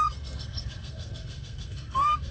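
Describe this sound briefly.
Baby long-tailed macaque giving three short, loud, rising coo calls, clear squeaky tones, the last two close together. A fast, even ticking runs in the background.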